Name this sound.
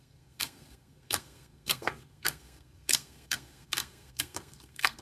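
slime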